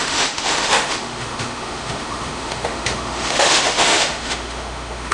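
Short rustles and light pattering as frozen diced red and green pepper pieces are handled and scattered into a pan, the longest rustle about two thirds of the way through, with a couple of small clicks near the end.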